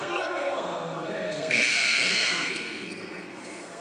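Arena horn at the scorer's table sounding once for about a second, a steady buzz, signalling a substitution.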